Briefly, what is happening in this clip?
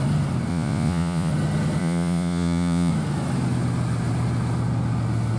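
Bugatti Veyron 16.4's quad-turbo W16 engine idling steadily, its note rising briefly with light throttle blips a few times and settling back to idle.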